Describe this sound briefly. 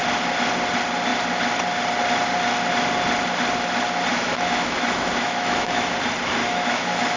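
Drill press motor running steadily with a held whine while drilling small holes in an aluminum part.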